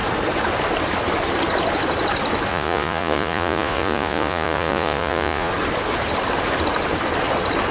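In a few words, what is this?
crested jay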